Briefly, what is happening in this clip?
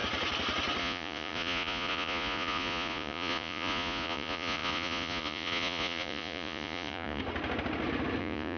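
Homemade engine-driven circular sawmill running with a steady hum.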